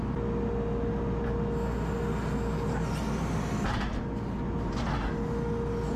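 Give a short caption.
ASV RT-40 compact track loader's diesel engine and hydraulics running steadily under load, heard from inside the cab, with a steady hum and a few knocks and scrapes from broken concrete slabs being worked with the bucket.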